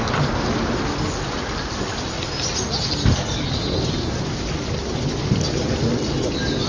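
Outdoor ambience: a steady background rush with faint bird chirps, and a single thump about three seconds in.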